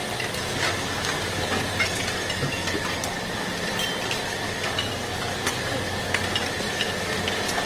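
Steady low hum of running mine machinery with a faint constant high whine, under a continuous crackle and scattered sharp ticks.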